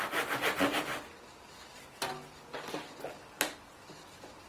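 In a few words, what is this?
hand saw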